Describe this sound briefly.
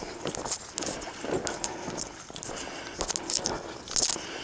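Footsteps crunching on packed trail snow.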